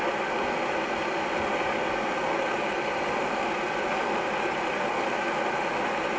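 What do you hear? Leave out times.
Steady, even running noise of a passenger train in motion, holding level throughout.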